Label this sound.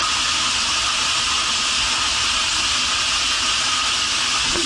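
water spray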